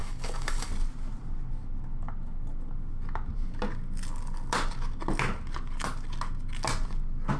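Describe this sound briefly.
Plastic shrink wrap being cut and torn off trading-card boxes, with crinkling and irregular sharp clicks and knocks as the boxes and the card tins inside them are handled.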